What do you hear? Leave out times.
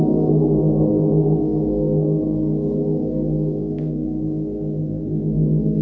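A large hanging gong tuned to G# (about 52 Hz), played gently with a soft mallet: a deep, many-toned shimmering hum.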